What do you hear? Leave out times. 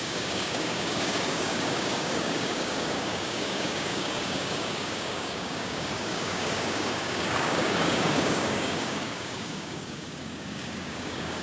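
Ocean surf breaking and washing in, with wind buffeting the microphone.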